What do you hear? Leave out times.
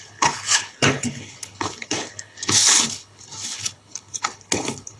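Metal spoon stirring and scraping gram-flour batter in a plastic tub.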